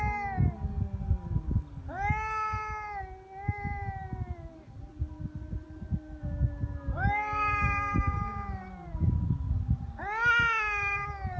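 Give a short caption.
Stray cats caterwauling in a threat stand-off.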